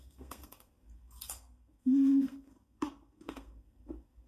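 Someone biting and chewing crisp homemade potato chips: several separate sharp crunches spread over the few seconds. A short hummed voice sound about two seconds in is the loudest moment.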